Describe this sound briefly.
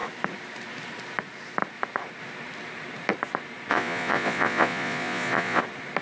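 Stylus tip tapping and clicking on a tablet's glass screen during handwriting.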